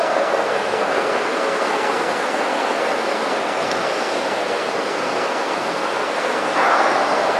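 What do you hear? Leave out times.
Steady crowd hubbub of many voices blending together in a large, echoing exhibition hall, with no single sound standing out.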